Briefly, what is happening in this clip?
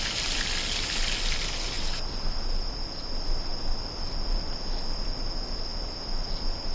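Insects chirping in a steady, unbroken high chorus.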